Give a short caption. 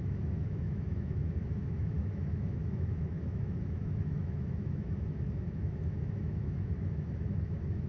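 Steady low rumble of jet engines and airflow heard inside a Boeing 787-9's cabin as it climbs after take-off.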